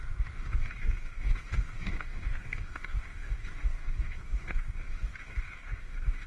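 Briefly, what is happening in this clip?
Wind buffeting the microphone and the rattle of a mountain bike rolling over a dirt singletrack.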